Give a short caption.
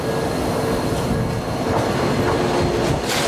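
Tokyo Toden Arakawa streetcar, car 9001, pulling into the platform, its wheels rumbling over the rails.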